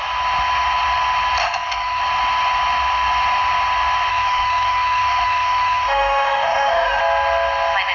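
Sound decoder of an H0-scale model electric locomotive playing its running sound through its small speaker: a steady hiss with a thin high whine. About five and a half seconds in, a few more steady tones join it.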